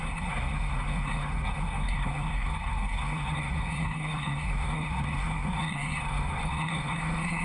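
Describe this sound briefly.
Harley-Davidson Road King motorcycle running steadily at cruising speed, its engine drone mixed with loud road and wind noise at the bike.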